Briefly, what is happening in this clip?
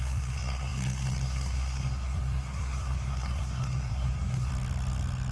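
Farm tractor engine running steadily under load as it pulls a weight-transfer sled down the track at a slow, even speed, its pitch holding level with no revving.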